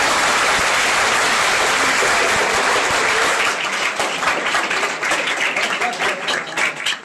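Audience applauding: a dense wash of clapping that breaks up into separate, scattered claps about halfway through and thins out near the end.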